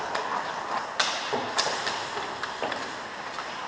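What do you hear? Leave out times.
Ice hockey play: skate blades scraping and carving the ice, with frequent sharp clacks of sticks and puck.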